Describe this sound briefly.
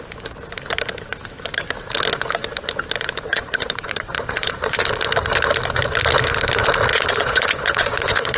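Rain falling on the camera.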